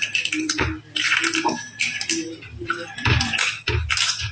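Soy sauce being poured from a plastic bottle into a plastic tub: faint, irregular clicks and taps.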